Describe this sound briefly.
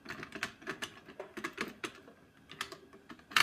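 Hard plastic toy parts being handled.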